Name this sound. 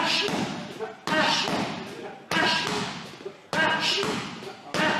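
punching bag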